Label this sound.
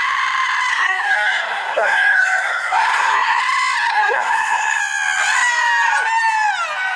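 screaming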